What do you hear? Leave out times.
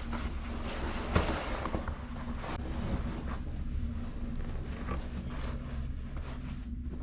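Rustling and bumping of a heavy backpack and its nylon rain cover as it is handled and hoisted onto the back, over a low steady hum.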